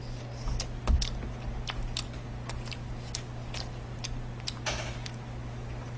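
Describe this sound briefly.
Eating sounds: irregular light clicks and taps of a plastic utensil against disposable takeout plates as black-bean sauce and fried rice are mixed.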